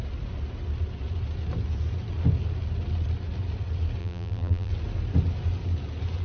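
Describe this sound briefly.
Heavy rain beating on a car's windshield and body, heard from inside the cabin over the steady low rumble of the car moving through standing water.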